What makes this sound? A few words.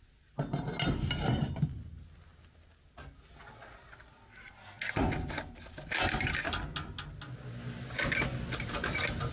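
metal clatter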